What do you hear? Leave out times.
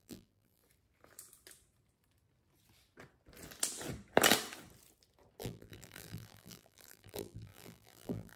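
Slime being kneaded, pressed and stretched by hand in a glass dish: irregular wet pops and crackles.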